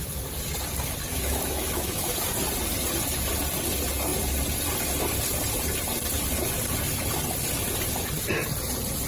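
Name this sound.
water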